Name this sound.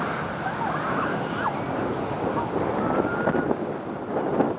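jet engine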